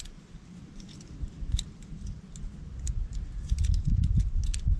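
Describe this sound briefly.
Light metallic clicks and ticks from a small folding Soto canister stove as its pot-support arms are opened and handled.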